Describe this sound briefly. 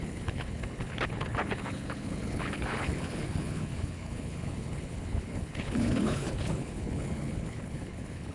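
KTM 890 Adventure R's parallel-twin engine running steadily under way, with wind noise on the microphone and four loud short bursts of rushing noise spread through.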